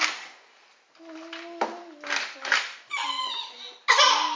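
Children's wordless vocalizing: short hums and whines, with a louder breathy exclamation near the end.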